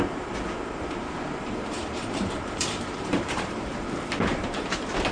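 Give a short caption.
Felt-tip marker writing on paper held against a wall, with scattered short taps and scratches.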